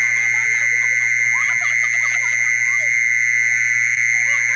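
Recorded jisorn cicada call played through a portable party speaker as a lure: a steady shrill buzz, with people's voices and laughter faintly underneath.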